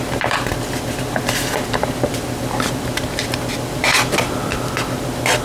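Sheet of printer paper being folded and creased by hand: crinkling rustles and small sharp clicks, with louder rustles about half a second in and again around four seconds.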